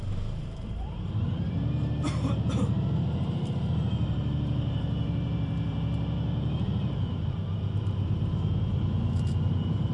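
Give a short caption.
VDL Citea LLE 120 city bus engine with a Voith automatic gearbox, pulling away under power.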